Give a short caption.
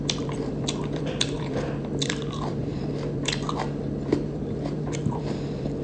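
Raw bitter melon being bitten and chewed: scattered crisp crunches.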